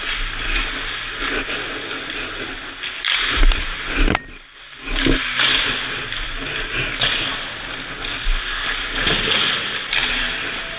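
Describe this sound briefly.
Ice rink ambience: skate blades scraping the ice.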